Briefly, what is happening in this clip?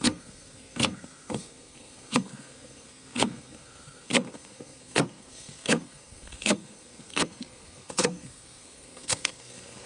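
Kitchen knife chopping an onion on a tabletop.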